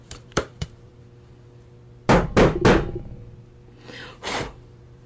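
Handheld metal hole punch clacking as its jaws are squeezed and snapped shut, with a few single clicks, then a quick run of three or four loud snaps. The punch is being worked to free chipboard stuck in it.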